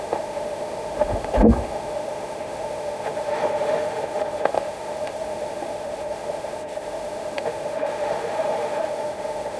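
Underwater sound picked up by a submerged camera: a steady hum with a few faint ticks, and one dull thump about one and a half seconds in.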